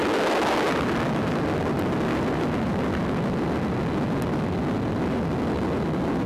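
Nuclear test explosion heard as a loud, continuous low rumble, dense and steady, without sharp cracks or a rhythm.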